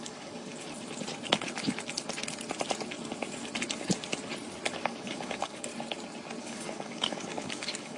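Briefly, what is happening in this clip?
German Shepherd licking a treat held out to it.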